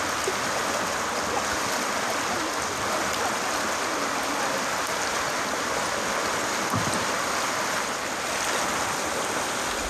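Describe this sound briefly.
Steady rush of river rapids.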